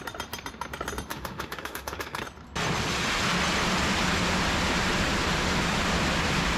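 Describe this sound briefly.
Narrowboat diesel engine running steadily. After an abrupt cut it gives way to a quick run of evenly spaced clicks.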